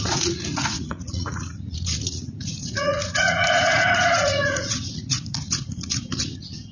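Hands squeezing and patting soft mashed potato into a ball, giving small wet squishes and clicks. About two and a half seconds in, a rooster crows once, for nearly two seconds.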